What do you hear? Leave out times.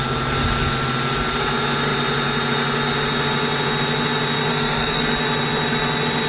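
Electric drive motor of a radio-controlled model tugboat running with a steady whine, heard through the hull.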